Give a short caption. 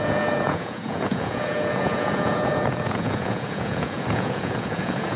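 Passenger train running along the track, heard from aboard.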